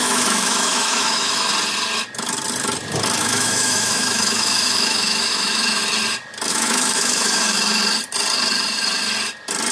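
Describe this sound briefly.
Wood lathe motor running with a steady hum.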